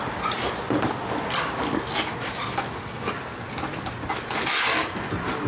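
Objects being handled: scattered knocks and light clatter, with two short rustling hisses in the last two seconds.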